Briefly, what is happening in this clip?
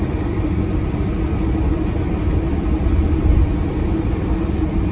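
Bus engine and running gear heard from inside the passenger saloon.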